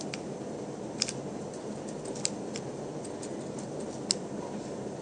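Sparse, irregular light clicks and ticks from tweezers probing a glowing vape coil on a rebuildable Genesis atomizer while the mod is pulsed, over a steady low hum.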